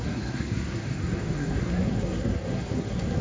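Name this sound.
vehicle engine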